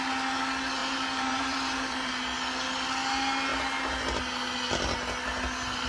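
Electric blender motor running steadily on its slow setting, a constant hum as it blends garlic mashed potatoes, with a couple of low bumps about three and a half and four and a half seconds in.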